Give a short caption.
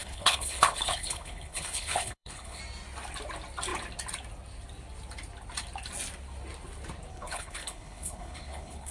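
Raw chicken pieces being washed by hand in a steel pot of water: splashing and dripping.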